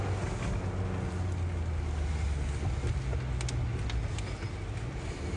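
Steady low engine and road drone heard inside the cabin of a moving car.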